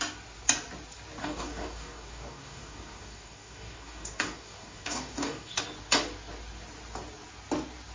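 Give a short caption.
Steel ladle stirring and scraping moringa leaves in a metal kadai, with sharp clinks and knocks of the ladle against the pan at irregular intervals over a low steady rumble.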